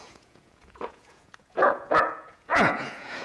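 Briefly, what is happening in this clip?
A dog barking: a couple of faint sounds.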